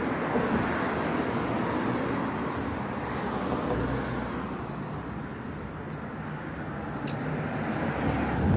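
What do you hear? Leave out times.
Road traffic passing as a steady rush that swells and fades, with wind buffeting the phone's microphone.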